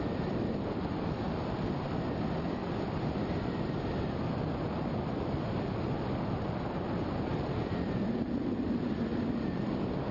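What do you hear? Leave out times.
Wind rushing over an action camera's microphone mounted on the wing of a hang glider in flight: a loud, steady, unbroken rush.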